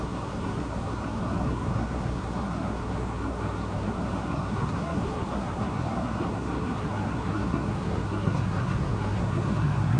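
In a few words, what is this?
boat engine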